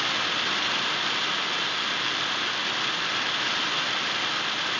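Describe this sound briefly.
Steady, even hiss with nothing standing out from it.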